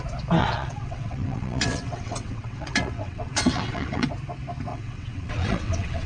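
Fried dough rounds bubbling and popping in hot oil in a metal wok, with four sharp knocks as a wooden spatula and a metal skimmer strike the pan while the pieces are lifted out. A short cluck-like call sounds right at the start.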